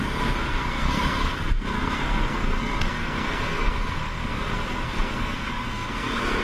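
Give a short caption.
Motorcycle riding over a dirt track: the engine runs steadily under wind rush, with a few knocks and rattles from the rough ground.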